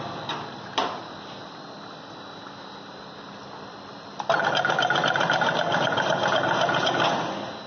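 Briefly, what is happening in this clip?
Chain link fencing machine working: a few loud separate clanks.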